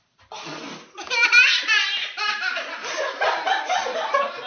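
Several people laughing, starting about half a second in and going on throughout, with high-pitched giggling about one and a half seconds in.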